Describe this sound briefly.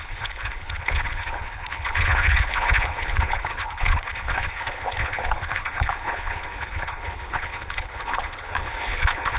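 Mountain bike ridden over a rocky, leaf-strewn and snowy trail: tyres rolling over rocks and leaves, the bike rattling and knocking over bumps, with wind rumbling on the microphone.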